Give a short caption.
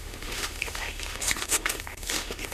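Close-miked crunching and chewing as crispy fried rolls are bitten and eaten, a dense run of sharp crisp crunches.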